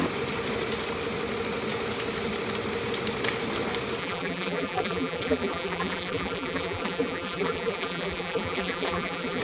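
A large building fire burning: a steady rushing hiss with scattered faint crackles over a steady hum. A pitched drone stops about half a second in.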